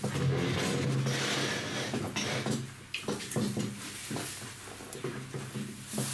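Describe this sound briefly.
Metallic foil tinsel garland rustling and crinkling as it is handled, in short irregular bursts.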